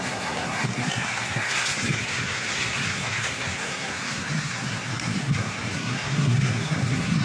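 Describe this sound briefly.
Water pattering and running on a wet concrete tile roof, a steady hiss of falling drops.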